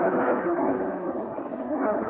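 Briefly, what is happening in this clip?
Jet engine noise of a formation of fighter jets flying past.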